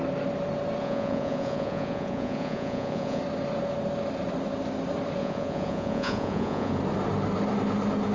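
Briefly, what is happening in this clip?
Mercedes-Benz Citaro G C2 articulated bus idling at a standstill.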